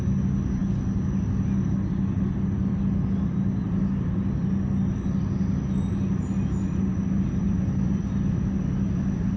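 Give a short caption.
Steady low drone of a river towboat's diesel engines pushing a string of barges, unchanging throughout. A faint thin high tone breaks in and out over it.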